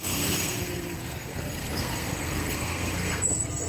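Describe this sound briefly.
Busy street ambience: vehicle engines running and people talking in the background.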